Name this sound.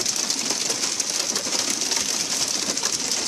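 water spray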